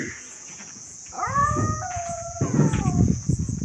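A steady high drone of insects, with a drawn-out animal call of about two seconds starting one and a half seconds in. The call rises, holds, then breaks into a falling tone.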